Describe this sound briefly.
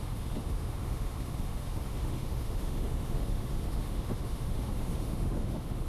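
Motor scooter riding along: a steady low engine drone under rushing wind and tyre noise on wet asphalt.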